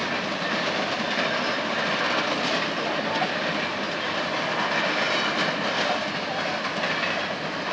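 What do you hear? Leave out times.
Freight train of empty BNSF double-stack well cars rolling past, a steady rolling rattle of steel wheels on rail with wheels clacking over rail joints.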